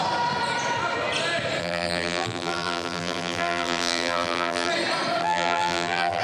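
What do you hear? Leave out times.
Sounds of an indoor basketball game: a basketball being dribbled on a hardwood court under steady chatter from many players and spectators, echoing in a large gym.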